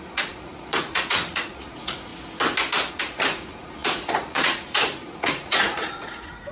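Air hockey rally: the puck clacking sharply off the mallets and the table's rails in quick, irregular succession, stopping about six seconds in.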